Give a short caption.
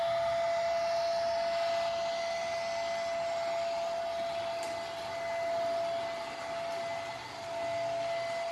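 Märklin model trains running on the layout: a steady high electric whine over a hiss of wheels on the track, swelling and fading a little as trains pass.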